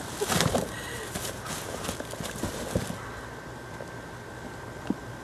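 Black plastic trash bag rustling and crinkling as it is handled, loudest at the start and again about half a second in, with scattered smaller crackles until about two and a half seconds in.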